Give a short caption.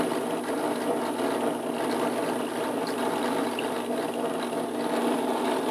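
Benchtop drill press running with a steady motor hum.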